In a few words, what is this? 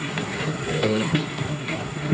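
dough mixer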